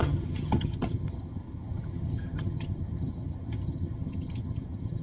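Steady, faint chorus of insects chirring, with a few faint clicks and rustles as husks are stripped from ears of sweet corn.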